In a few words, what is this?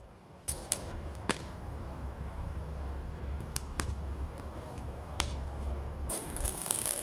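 arc welding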